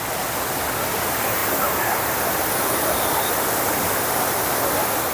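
Fast-flowing, muddy creek in rainy-season flood rushing over rocks: a steady, even rush of water.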